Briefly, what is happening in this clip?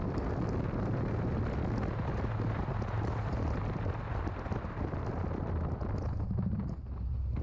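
2006 Mini Cooper S on the move: a steady dense noise of engine, tyres and wind with a low engine hum underneath.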